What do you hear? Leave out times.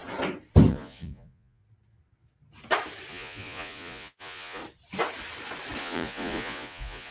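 Handling noise from a large styrofoam shipping box.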